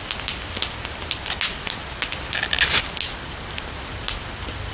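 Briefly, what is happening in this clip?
Small split Douglas fir wood fire crackling: irregular sharp pops.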